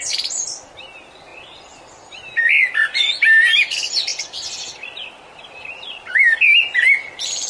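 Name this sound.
bird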